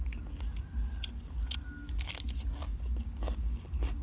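Close-up crunchy chewing of a mouthful of golden apple snail salad and raw vegetable, with a few sharp crunches spread through the chewing.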